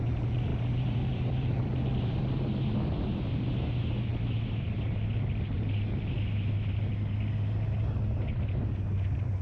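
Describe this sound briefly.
Kawasaki Z750 motorcycle engine running steadily under way, with wind rushing over the microphone.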